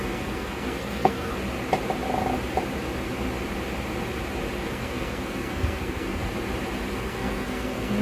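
Steady low room hum with a few light clicks and taps, about one, one and a half, two and a half and five and a half seconds in, from small objects being handled.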